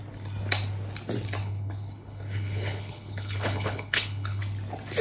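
Close-up eating sounds: wet chewing and sharp lip smacks at irregular intervals as buffalo trotter meat is eaten.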